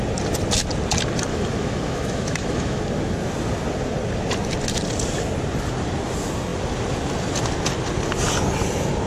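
Steady rush of the flowing river and wind on the microphone, with scattered sharp clicks and taps from the landed smallmouth bass and a hand moving on the loose stones.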